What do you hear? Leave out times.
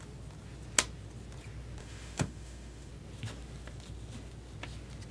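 Bowman Chrome baseball cards being thumbed off a stack one at a time and set down on piles on a table.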